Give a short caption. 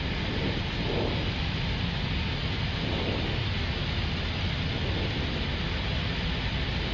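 Airbus A321neo flight deck in the climb: a steady rushing noise of airflow and engines at climb thrust.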